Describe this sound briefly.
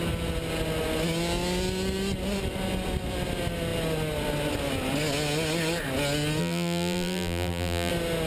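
Rotax DD2 shifter kart's 125cc two-stroke engine heard from the driver's helmet, revving up out of each corner and falling back on braking. The pitch climbs and drops over and over.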